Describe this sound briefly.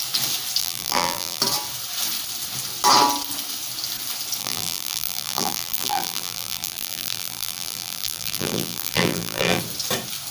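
Instant noodles and egg frying in a wok with a steady sizzle, while a spatula scrapes and knocks against the wok now and then: a few sharp strokes.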